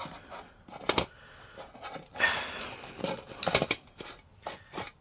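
Scissors snipping through a freshly baked soft pretzel: several separate sharp snips spread over a few seconds.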